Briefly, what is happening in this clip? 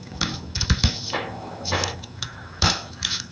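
Computer keyboard typing.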